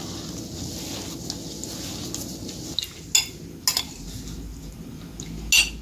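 Soft kneading of bulgur paste in a steel bowl, then four or five sharp clinks of a metal spoon against a ceramic bowl of chopped tomatoes, the loudest near the end.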